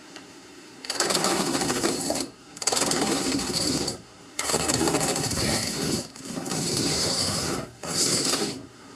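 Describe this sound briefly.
A 2-inch deep-fluted spindle-roughing gouge cutting a square radiata pine blank spinning on a wood lathe, reducing the square to round.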